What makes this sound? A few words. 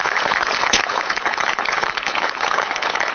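applause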